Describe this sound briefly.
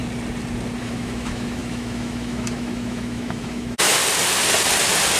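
Heavy graupel (small soft hail) pelting down, a dense steady hiss of pellets striking the ground, pavement and leaves.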